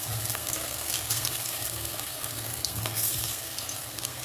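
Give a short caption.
Batter-coated chicken pakoras deep-frying in hot oil in a kadai: a steady sizzle full of small crackles and pops, as more pieces are dropped into the oil one by one.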